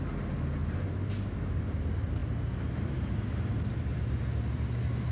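Diesel engine of a Volkswagen 17.230 OD bus idling steadily, with a brief hiss about one and a half seconds in.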